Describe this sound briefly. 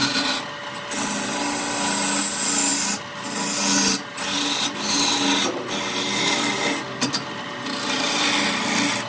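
Wood spinning on a lathe being scraped by a turning tool.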